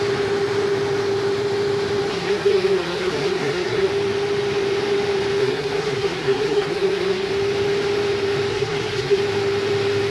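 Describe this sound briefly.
Cabin noise of a small high-wing turboprop plane in cruise: engines and propellers running steadily, a loud, unchanging hum with one strong constant tone.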